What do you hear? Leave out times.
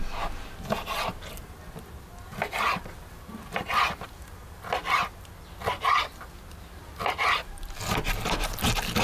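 Kitchen knife cutting raw beef liver over a plate and a wooden cutting board.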